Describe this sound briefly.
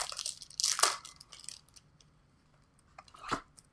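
Packs of 2021 Bowman Chrome HTA baseball cards being torn open and the cards handled: wrappers tearing and crinkling in irregular short rustles and snaps.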